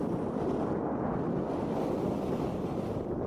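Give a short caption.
Wind buffeting an action camera's microphone while skiing downhill at speed: a steady rushing noise, mixed with the slide of skis over groomed snow.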